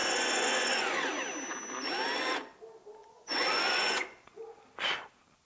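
Cordless drill boring a half-inch hole into plywood with a Forstner bit. The motor whine rises and falls through about two and a half seconds of cutting, then comes a second, shorter burst about three and a half seconds in.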